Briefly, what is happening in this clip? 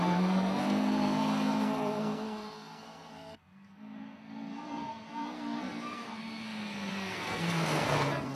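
Rally car engines.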